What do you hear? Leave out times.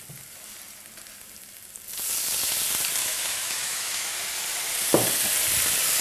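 White wine poured into a hot frying pan of sautéed onions and garlic: faint sizzling.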